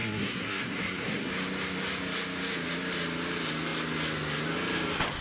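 Twin-turbo John Deere 8.1-litre six-cylinder diesel in a pulling tractor running hard under the load of a weight-transfer sled, a loud steady engine note with a high hiss above it. A single sharp crack about five seconds in, after which the engine note falls away.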